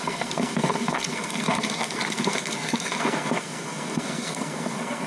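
Spinning reel being cranked to retrieve the line, with faint irregular clicks and light handling rustle.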